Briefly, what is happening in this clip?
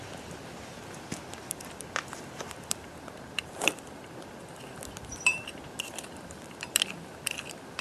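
Metal ladle stirring scrap bullets in a cast-iron melting pot: irregular sharp clinks and taps of metal on metal, some with a short ring, as the unmelted copper jackets are pushed around in the molten lead.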